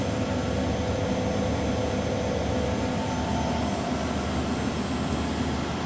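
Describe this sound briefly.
Spindle of a Clausing Metosa CNC 225 turning center running in high gear at 1500 RPM.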